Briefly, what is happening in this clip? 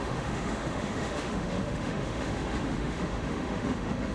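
Freight train cars rolling past close by, their steel wheels running on the rails in a steady, loud, unbroken noise.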